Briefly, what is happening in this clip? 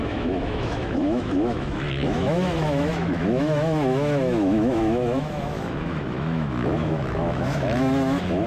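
KTM 250 SX two-stroke motocross engine being ridden hard, its pitch climbing and falling again and again as the throttle is opened, closed and the gears are shifted.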